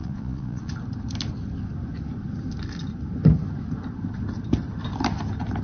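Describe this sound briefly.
A dwarf hamster eating from its food dish: faint crunching and small clicks.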